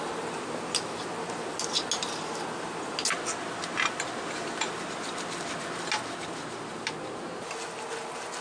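Scattered light clinks and taps of a spoon and fork against ceramic bowls as mayonnaise is scooped out and stirred into grated vegetables.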